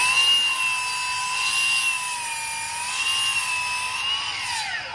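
Milwaukee M18 FMS254 cordless sliding miter saw spinning up to a steady high whine and cutting through a piece of wood, the pitch dipping slightly under load midway, then winding down near the end.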